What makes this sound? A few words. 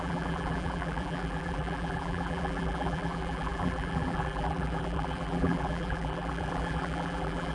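diesel train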